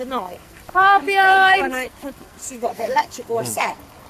Efford Walk One: On Military Road talking about collecting food as kids - On Military Road talking about collecting food as kids